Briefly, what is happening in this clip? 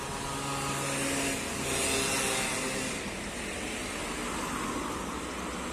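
Road traffic passing on a city street: a motorcycle and cars drive by.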